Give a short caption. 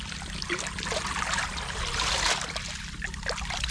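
Shallow, muddy water splashing and trickling, with many short sharp splashes and a steady low rumble underneath.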